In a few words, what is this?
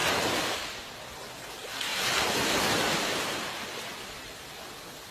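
sea waves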